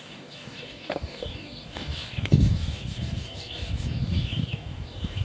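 Small birds chirping steadily in quick, repeated high notes. From about halfway through, rubbing and knocking close to the microphone join in, with one sharp knock the loudest sound.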